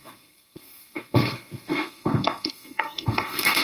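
Rummaging and handling sounds as a packet of bass bridge saddles is fetched and handled: irregular rustles and knocks, ending in a quick run of sharp clicks and rattles of the small metal parts.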